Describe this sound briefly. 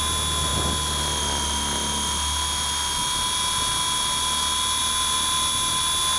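Electric motor whine and rotor hum of a WLToys V912 RC helicopter, recorded from a camera mounted on it, in steady flight. The high whine wavers slightly in pitch a few times as the throttle changes, over a low rotor hum that swells and fades.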